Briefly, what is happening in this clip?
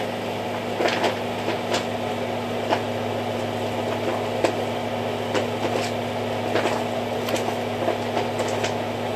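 A steady low electrical hum with scattered faint clicks.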